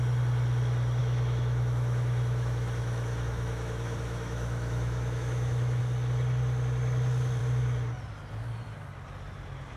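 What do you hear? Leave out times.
Heavy truck engine running as a rig moves off.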